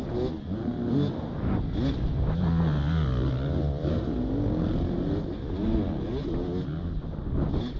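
Several dirt bike engines revving up and down together, their pitches rising and falling and overlapping steadily.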